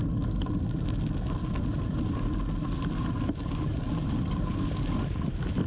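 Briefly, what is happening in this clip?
Steady wind rumble buffeting the microphone of a camera riding on a moving bicycle, mixed with the bike's tyres rolling over a sandy gravel path and small scattered clicks. A thin steady tone runs through it.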